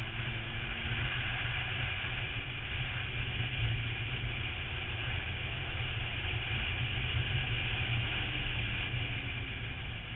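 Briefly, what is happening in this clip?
Motorcycle riding at speed, heard through a bike-mounted camera: wind and road noise rush over the microphone.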